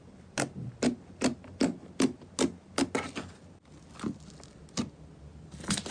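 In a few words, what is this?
slime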